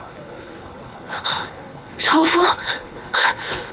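A person gasping, in three bursts: a faint breath about a second in, a louder gasp with a voiced cry halfway through, then a short sharp intake of breath near the end.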